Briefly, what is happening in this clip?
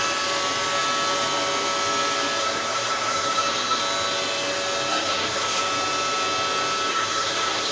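Several iRobot Roomba robot vacuums running on carpet: a steady whirr of vacuum motors and brushes with several thin whining tones.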